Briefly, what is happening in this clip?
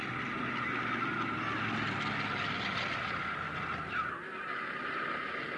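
Piston aircraft engines droning as World War II warbirds fly past, over a steady rushing noise.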